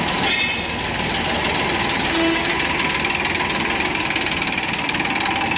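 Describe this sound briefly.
Massey Ferguson 241 tractor's three-cylinder diesel engine running steadily.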